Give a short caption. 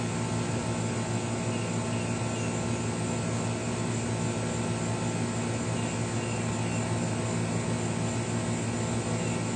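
Steady mechanical hum with several constant tones over a even hiss, not changing in pitch or level.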